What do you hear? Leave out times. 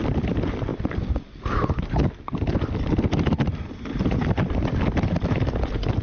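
Mountain bike descending a dirt and rocky trail: wind rushing over the camera microphone with tyre noise and frequent clattering knocks as the bike rattles over rocks and roots.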